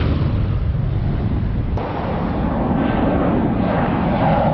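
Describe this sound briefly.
Dassault Mirage F1's turbojet engine running loud as the jet passes low overhead on landing approach, with a sweeping whoosh over a deep rumble.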